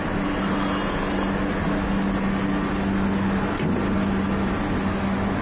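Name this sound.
machine hum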